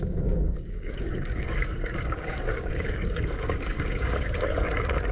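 Steady rush of water on an underwater action camera's microphone as a freediver swims.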